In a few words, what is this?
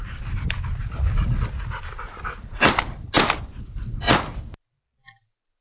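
dog, shotgun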